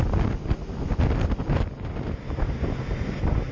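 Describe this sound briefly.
Wind buffeting the microphone on a moving boat, in irregular gusts, over the boat's running noise and water.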